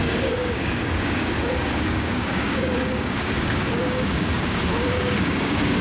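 Norfolk Southern mixed freight cars rolling past at close range, wheels rumbling and clacking over the rails in a steady, loud run. A short ringing tone repeats about once a second over the rumble.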